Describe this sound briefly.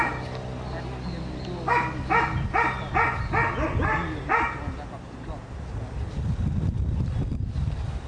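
A dog barking in quick bursts of several barks each, about seven bursts with short pauses between them, over a steady low hum.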